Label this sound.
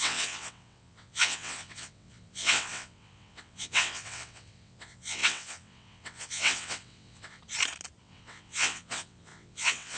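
ferro rod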